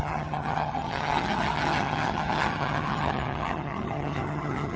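Fighter jet engine roar: a steady rushing noise over a deep rumble, swelling slightly between about one and three seconds in.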